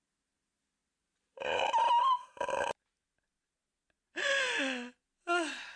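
A person's voice letting out loud wordless cries in four bursts, the first starting about one and a half seconds in; the later two slide down in pitch.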